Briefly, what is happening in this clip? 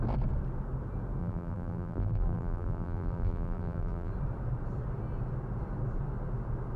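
Car road noise picked up by a Viofo A119 V3 dashcam, with the camera's low rasping vibration noise running steadily underneath: a known fault of this model, cured by fitting its foam pad.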